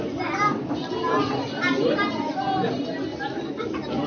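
Children's voices talking and chattering, several overlapping, with no pause.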